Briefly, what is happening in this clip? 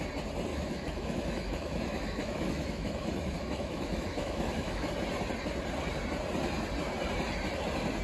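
Empty ore hopper cars of a long freight train rolling past at speed, wheels clattering over the rail joints, with wind on the microphone.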